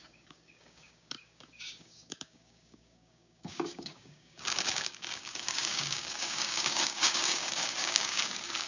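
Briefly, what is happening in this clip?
Plastic frozen-food bags crinkling and rustling as they are handled.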